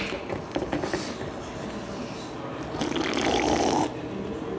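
An aluminium drink can being handled and drunk from: a few light clicks of the can about a second in, then about a second of gulping liquid around three seconds in.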